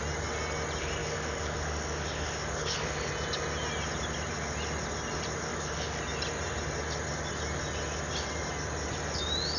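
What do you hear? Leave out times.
Steady outdoor ambience of insects chirping in a high, even drone, with a low steady hum underneath.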